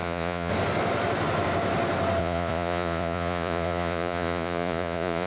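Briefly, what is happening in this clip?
Diesel-electric locomotive (SRT Alsthom ALS class) hauling a passenger train out of the station.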